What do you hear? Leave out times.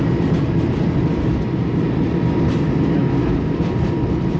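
Cabin noise on an Airbus A220-300's takeoff roll.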